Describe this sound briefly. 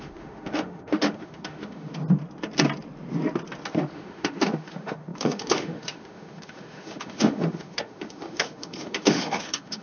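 Aviation snips cutting the wiring out of a sheet-steel computer case: irregular clicks and snips, with the wires rattling against the metal case.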